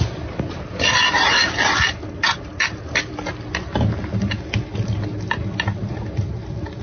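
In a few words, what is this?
cookware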